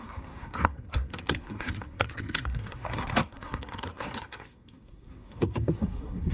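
Irregular light clicks and taps of things being handled close to the microphone inside a car, several a second, thinning to a brief lull just before five seconds in.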